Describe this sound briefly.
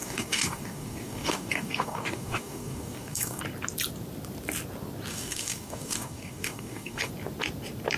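Close-miked eating: biting into and chewing a cream-filled pastry with a golden crust.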